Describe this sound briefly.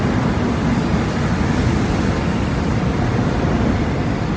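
Seoul metro electric train pulling past and away from the platform: a steady rush of wheels on rail and moving cars, with a faint rising whine from its VVVF inverter traction drive.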